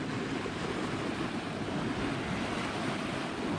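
Steady rushing noise of churned river water and wind on the microphone: the wash of a fast patrol boat that has just sped past, its wake stirring the water toward the bank.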